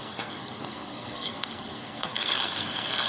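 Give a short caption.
Handling noise close to the camera.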